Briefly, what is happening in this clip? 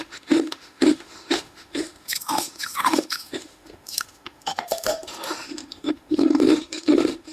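A chunk of clear hard ice being bitten and chewed close to the microphone.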